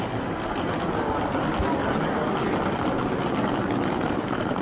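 Steady city street noise: traffic with vehicle engines running.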